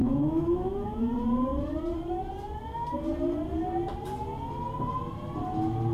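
VVVF inverter and traction motor whine of a JR East 701 series train on its original, unrenewed equipment, accelerating from a standstill: several tones rise in pitch together, the pattern changing about three times as speed builds. A sharp click comes just after the start.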